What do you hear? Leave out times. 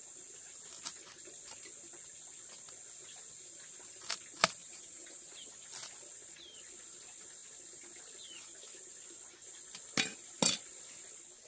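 Scattered sharp knocks and cracks from green banana hands being handled and broken off the bunch stalk and set down on a concrete floor.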